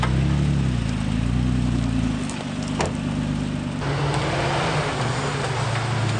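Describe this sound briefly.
Toyota 4x4 trucks' engines revving as they climb a sandy hill.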